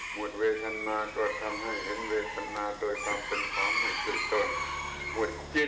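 A rooster crowing and clucking several times, mixed with a man speaking slowly.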